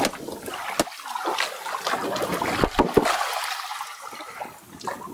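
Water splashing and trickling, with several sharp knocks; the loudest comes about two and a half seconds in.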